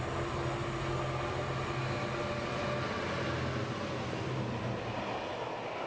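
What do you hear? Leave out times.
Freightliner Class 66 diesel locomotive approaching and passing with its two-stroke engine droning steadily.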